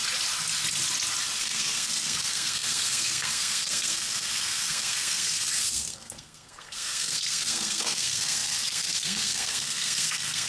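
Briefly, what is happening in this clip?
Tap water running steadily over the plastic brew group of a Philips LatteGo coffee machine held under the stream in a stainless steel sink.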